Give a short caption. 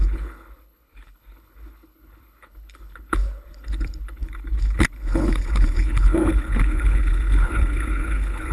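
Wind rumble and knocking from rough ground on a handlebar-mounted action camera as a mountain bike rides a stony dirt lane, with scattered sharp clicks.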